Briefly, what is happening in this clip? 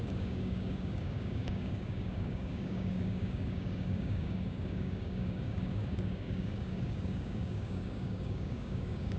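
Embraer 190 airliner taxiing, heard from inside the passenger cabin: its two GE CF34-10E turbofans running near idle under a steady rumble and whoosh.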